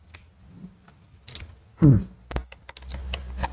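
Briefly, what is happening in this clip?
Small plastic clicks and knocks of USB cable plugs and a palm-sized USB tester being handled and plugged together, scattered and irregular.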